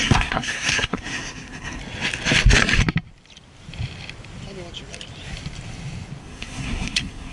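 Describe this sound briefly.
Irregular scraping, knocking and splashing as a fish is handled and unhooked in a landing net in shallow water, with rubbing close to the camera's microphone.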